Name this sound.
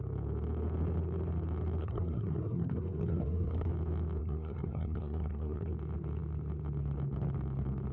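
motorcycle engine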